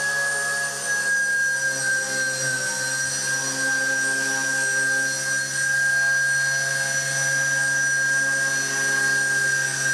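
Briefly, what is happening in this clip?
HiSKY FBL100 nano RC helicopter's electric motor and rotor blades whining at a steady high pitch in flight.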